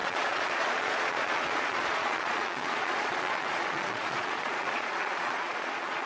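Large audience applauding in a big hall: dense, steady clapping that starts at once and slowly dies down.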